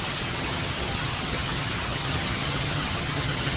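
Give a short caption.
Steady rain with low rolls of thunder.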